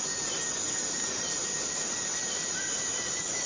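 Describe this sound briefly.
Borneo rainforest cicadas in a steady, high-pitched chorus.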